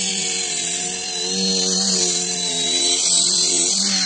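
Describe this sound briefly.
Cordless micro polisher spinning its pad on a plastic headlight lens: a steady electric motor hum with a high hiss.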